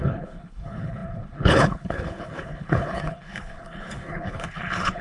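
Muffled underwater noise through an action camera's waterproof housing: water rushing and sloshing with scattered knocks and scrapes as the spearfisher handles a pike. A louder rush comes about one and a half seconds in.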